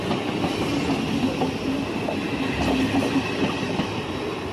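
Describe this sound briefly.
Kolkata suburban EMU (electric multiple unit) local train passing close by: a steady loud rumble of its wheels running on the rails, with occasional sharp clicks.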